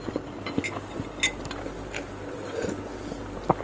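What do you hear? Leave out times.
Metal spoon and fork clinking and scraping against a bowl and plate, with scattered sharp clinks, mixed with close-miked chewing and biting of meatballs and rice.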